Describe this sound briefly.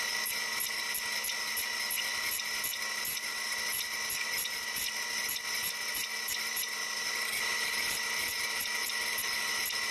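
Benchtop bandsaw running with a steady high whine and a fast, even ticking, while thin wooden strips are fed through the blade to cut splines.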